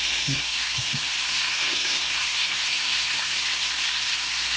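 Diced chicken pieces sizzling steadily in hot oil in a frying pan.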